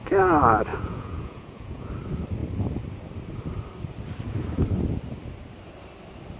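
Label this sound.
cricket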